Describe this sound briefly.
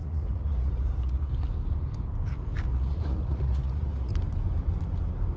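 A spinning reel being cranked to wind in a hooked fish, under a steady low rumble.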